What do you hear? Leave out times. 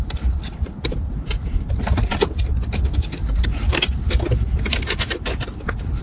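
Handwork with a screwdriver and small steel screws and nuts: light, scattered clicks and scrapes of metal hardware and the driver as a small power supply is screwed down to the base.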